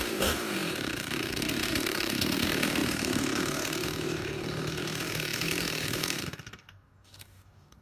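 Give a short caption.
Ported Stihl MS440 two-stroke chainsaw revving out of the cut.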